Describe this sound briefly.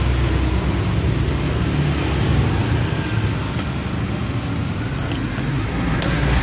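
Metal spoon and fork scraping and clinking against a glass plate as the last of a meal is eaten.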